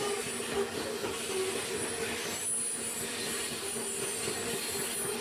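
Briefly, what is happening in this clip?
Train of coal hopper wagons rolling past at a distance, a steady rolling noise with a high-pitched wheel squeal that comes and goes.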